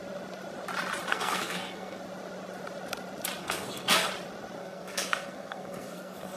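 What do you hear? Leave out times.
Colored pencil scratching on paper in a few short strokes.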